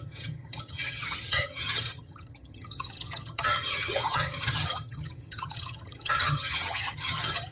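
Steel ladle stirring water full of soaked sabja seeds in a metal pot: splashing and swishing with small clinks of the ladle against the pot, in three spells of stirring.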